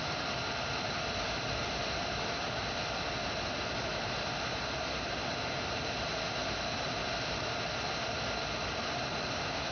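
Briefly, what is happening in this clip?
A single-engine F-35A Lightning II's Pratt & Whitney F135 turbofan running on the ground, a steady rushing noise with a high whine.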